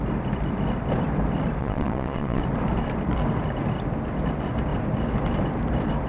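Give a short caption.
A car driving along a forest road, heard from its dashcam inside the cabin: steady engine and tyre rumble with many small ticks and knocks scattered throughout.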